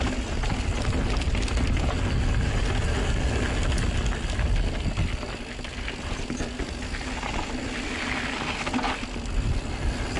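Santa Cruz Megatower mountain bike descending fast on a packed dirt trail: tyres rolling and crunching over loose gravel, with short clicks and rattles from the bike over bumps. Wind buffets the microphone throughout as a low rumble.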